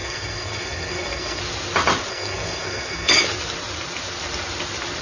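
Chicken masala sizzling faintly in a kadai, with chopped onion and capsicum just added. A light double knock comes about two seconds in and a sharper, louder clack a second later, kitchenware striking the pan.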